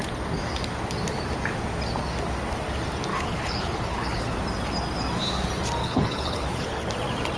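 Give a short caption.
Outdoor pasture ambience.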